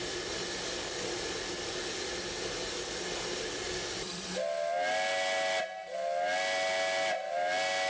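Steam locomotive venting with a steady loud hiss, then its steam whistle blown in three long blasts from a little past halfway, the last one still sounding at the end.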